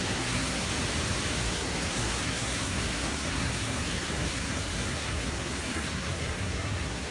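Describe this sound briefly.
Large man-made waterfall, a wide curtain of water pouring over a built wall: a steady, even rush of falling water.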